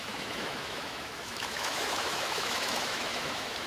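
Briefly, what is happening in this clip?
Small ocean waves breaking and washing up a sandy beach.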